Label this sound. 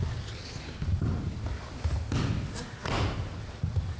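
bodies on floor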